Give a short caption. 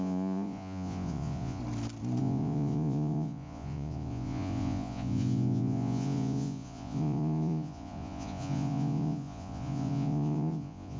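BMW E36 M3's straight-six engine heard from inside the cabin, driven hard through an autocross course: it revs up and drops back again and again, in short climbs broken by lifts and braking between the cones.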